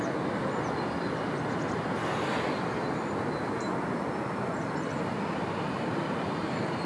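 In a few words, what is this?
train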